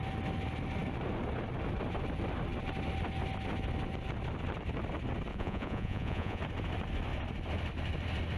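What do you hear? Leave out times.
Steady low drone of a wooden abra water taxi's engine running under way, mixed with wind and water noise; a faint thin whine comes and goes.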